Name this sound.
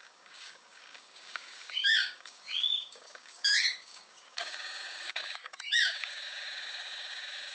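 cockatiel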